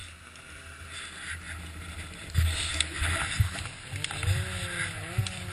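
Snowmobile engine running under way, its pitch rising and falling with the throttle over a steady low rumble, with several sharp knocks.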